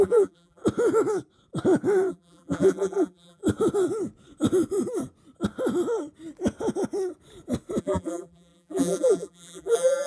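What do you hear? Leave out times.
A person making a deliberately annoying vocal noise.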